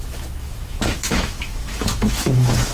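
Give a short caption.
Irregular clicks and knocks of hand tools being picked up and handled, with some movement, in a small garage.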